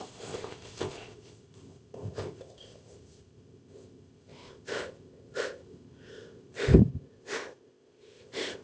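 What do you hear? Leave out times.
A paper towel rubbing over the shadow box glass.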